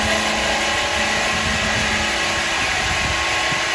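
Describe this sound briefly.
Powered wood saw machine running with steady, loud mechanical noise and a steady hum.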